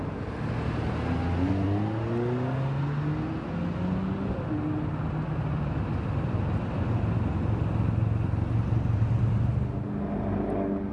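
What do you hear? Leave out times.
Lamborghini Countach V12 accelerating hard, its pitch climbing through several quick upshifts before settling to a steady drone.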